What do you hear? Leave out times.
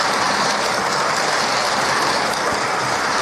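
Model railway 0-4-0 tank locomotive running with a train of nine coaches, at about the limit of what it can haul: a steady whirr and rumble of motor and wheels on the track.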